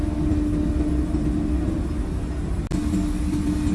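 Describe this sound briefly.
A machine running steadily with a constant hum over a low rumble.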